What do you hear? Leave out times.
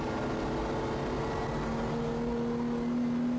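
BMW M50B25 2.5-litre straight-six running hard under acceleration in a BMW E28, heard from inside the cabin.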